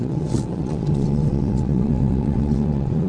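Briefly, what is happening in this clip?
Car engine and tyre rumble heard from inside the cabin at low speed in slow traffic, with scattered sharp clicks.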